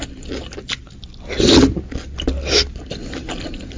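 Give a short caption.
Close-miked eating sounds: sips and slurps of spicy chili broth from a wooden spoon, wet chewing of meatballs and beef skin (kikil), and the spoon scraping the bowl.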